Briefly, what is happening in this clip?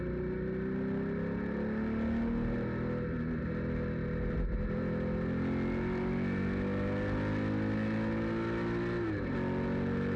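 Porsche 911 SC's air-cooled flat-six at full throttle on track, heard from inside the cabin. The pitch climbs through long pulls and drops sharply a few times at gear changes and under braking.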